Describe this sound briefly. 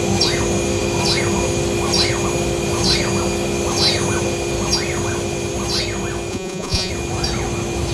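Holzprofi 6090 CNC router starting its spindle.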